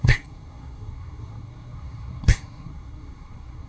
Sound effects > Human sounds and actions
Fingers Snapping several times